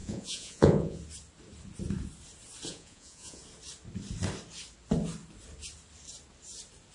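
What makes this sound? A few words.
dough handling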